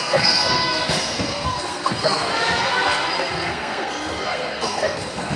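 Indoor volleyball rally: several sharp hits of the ball and its impacts, over a steady murmur of players' and spectators' voices, echoing in a large gymnasium.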